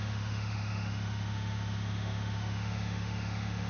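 Freshly turbocharged Jeep Wrangler JLU's 3.6-litre V6 idling steadily on its first start after the turbo install and a new tune.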